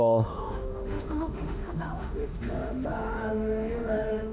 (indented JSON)
{
  "title": "Schlachtensee Berlin, Germany - lots of reasons",
  "date": "2013-07-24 22:05:00",
  "latitude": "52.44",
  "longitude": "13.22",
  "altitude": "37",
  "timezone": "Europe/Berlin"
}